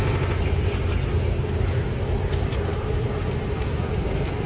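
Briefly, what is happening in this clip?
Steady low rumble of street traffic, with a few faint clicks from takeaway boxes and utensils being handled at a food cart.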